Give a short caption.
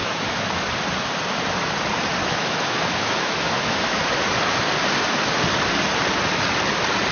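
Mountain brook rushing steadily. It grows gradually louder.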